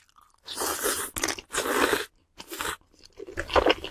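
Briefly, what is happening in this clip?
Close-miked eating.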